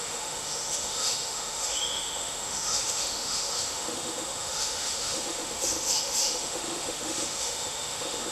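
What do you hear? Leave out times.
Forest insects droning steadily at a high pitch, with scattered short bird chirps over them.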